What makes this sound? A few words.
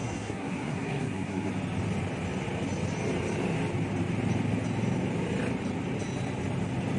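road traffic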